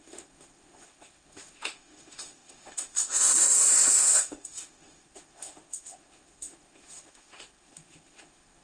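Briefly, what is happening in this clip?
Someone eating spicy instant ramen noodles.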